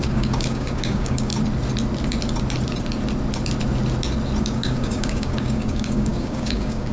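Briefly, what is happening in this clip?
Many knitting needles clicking irregularly as a roomful of people knit, over a low steady hum.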